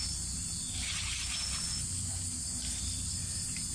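Steady high-pitched insect chorus, with a few faint hissy bursts about a second long from an ultralight spinning reel as a hooked hampala barb is played.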